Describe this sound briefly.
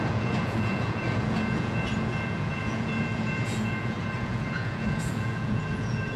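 Double-stack container train's well cars rolling past, with a steady rumble of wheels on the rail.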